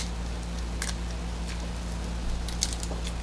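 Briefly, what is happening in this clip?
Foil trading-card pack being handled and torn open.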